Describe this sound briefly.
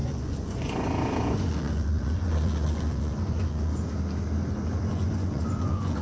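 Small boat's outboard motor running with a steady low drone.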